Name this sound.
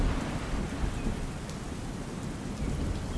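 thunderstorm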